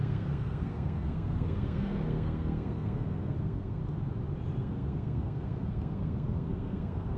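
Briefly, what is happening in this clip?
Road traffic on a city street.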